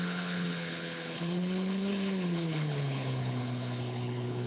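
Portable fire pump engine running hard just after starting. Its pitch climbs a little about two seconds in, then drops and settles to a lower steady speed about three seconds in.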